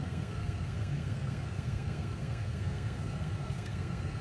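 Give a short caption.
Steady low rumble of a moving car, heard from inside its cabin.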